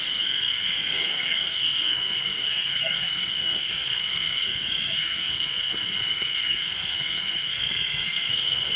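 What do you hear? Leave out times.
Insects droning steadily at a high pitch, with a few sharp clicks scattered through.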